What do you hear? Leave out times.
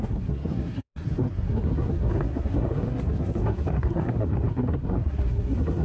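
Strong storm wind from a desert tornado buffeting a phone microphone: a loud, steady rush of noise, heaviest in the low end.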